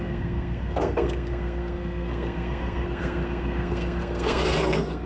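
Flatbed tow truck running steadily with a steady whine from its hydraulics. There is a sharp knock about a second in and a short burst of clattering noise near the end.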